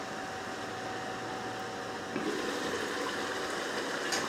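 Chicken and onion stew simmering in a lidded pan, a steady bubbling hiss. It grows a little louder about halfway through as the lid comes off, with a short click near the end.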